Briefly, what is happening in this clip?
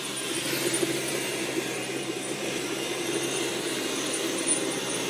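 Dyson V11 Torque Drive cordless stick vacuum running steadily on its regular power mode, its motorised cleaner head sweeping a hardwood floor.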